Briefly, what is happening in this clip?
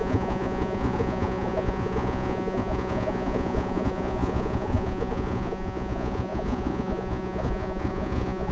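Cabin noise of a rubber-tyred Montreal Metro Azur (MPM-10) train running at speed: a steady rumble with several steady motor tones held at one pitch.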